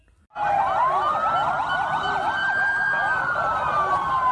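Several ambulance sirens sounding at once, starting about half a second in: overlapping quick up-and-down yelps and one long wail that rises slowly and then falls.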